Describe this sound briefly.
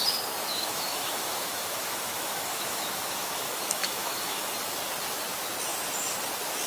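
Small songbirds singing in woodland.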